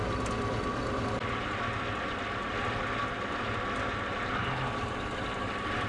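2004 Chevy truck engine idling steadily, heard from underneath the truck.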